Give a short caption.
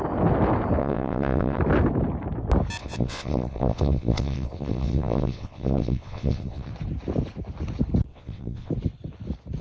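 Wind buffeting the microphone in uneven gusts.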